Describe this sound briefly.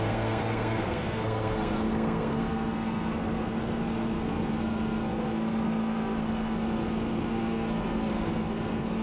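A vehicle engine running steadily and loud, its pitch shifting slightly a few times.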